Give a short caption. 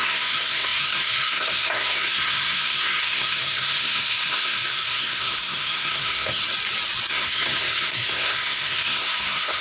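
Chicken pieces and sliced onion sizzling steadily in a frying pan, with short clicks and scrapes of a wooden spatula against the pan as they are stirred.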